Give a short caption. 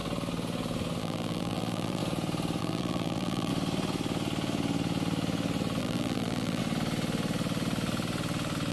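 Engine of a turtle-tiller hand tractor running steadily while it works through a flooded, muddy rice paddy.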